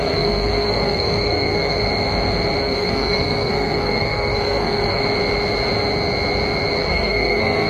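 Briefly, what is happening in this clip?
Industrial ribbon mixer's electric drive motor and gearbox starting up.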